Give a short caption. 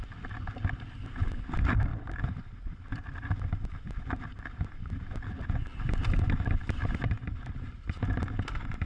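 Mountain bike ridden over a bumpy dirt trail: the bike rattles and knocks continually over the bumps, with tyre noise and wind rumbling on the microphone, heavier at a few rough stretches.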